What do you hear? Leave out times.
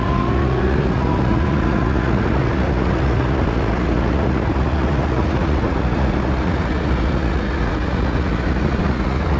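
BMW M 1000 RR's inline-four engine at speed on a racetrack, heard onboard over rushing wind.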